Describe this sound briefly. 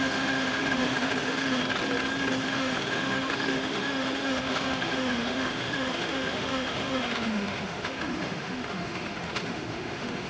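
Countertop blender puréeing watermelon chunks into juice.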